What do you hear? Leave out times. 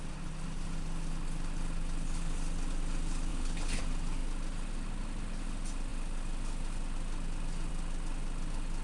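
Irisbus Citelis city bus heard from inside the passenger cabin, its engine pulling steadily under load as the bus drives along.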